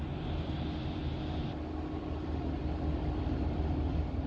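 Shuttle bus riding along the road, heard from inside the cabin: a steady low engine and road rumble, with a brief higher hiss from about half a second to one and a half seconds in.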